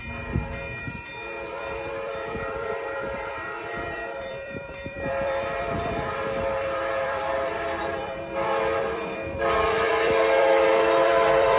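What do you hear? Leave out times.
Air horn of an approaching Coaster F59PHI diesel locomotive sounding a series of chord blasts for the grade crossings.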